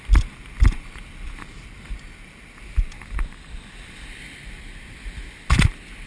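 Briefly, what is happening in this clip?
Sea surf washing over rocks as a steady hiss.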